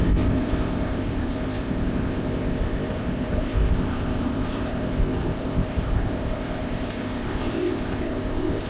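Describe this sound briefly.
Electric rack-railway train of the Gornergrat line running steadily downhill, heard from outside the carriage: a continuous rumble with a steady whine from the drive.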